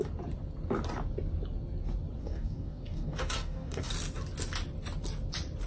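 Eating sounds: scattered small clicks and cracks of crab-leg shells being picked apart by hand, with some chewing; one sharper crack about half a second in.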